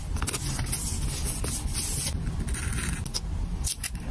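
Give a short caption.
Close-miked paper and sticker handling: sticker sheets rustling, stickers peeled from their backing and pressed and rubbed down onto a notebook page, in quick irregular crackles and scrapes over a steady low rumble.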